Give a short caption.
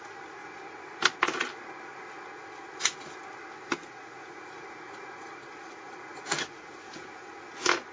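Clicks and scrapes of miniature vacuum tubes being pulled from and pushed into their sockets on a home-built receiver chassis while the two IF amplifier tubes are swapped. There are about ten sharp clicks, unevenly spaced, over a low steady hiss.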